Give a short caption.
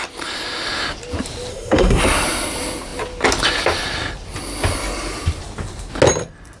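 Workbench handling sounds: sharp knocks and clinks of a cordless impact driver and small metal parts being set down on the bench.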